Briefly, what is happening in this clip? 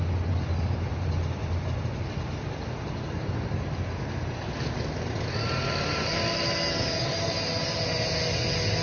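Construction machinery running on a building site: a steady engine rumble, with higher whining tones that come and go.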